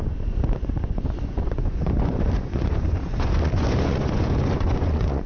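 Wind buffeting the microphone: a dense low rumble, with a louder rush of noise from about two seconds in that eases off near the end.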